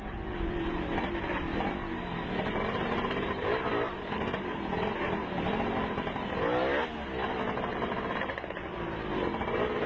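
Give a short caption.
Dirt bike engine running and revving up and down, heard from on board the bike, over a steady rush of wind noise.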